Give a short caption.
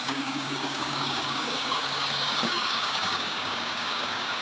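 Model steam locomotive and its coaches running past close by on the layout's track.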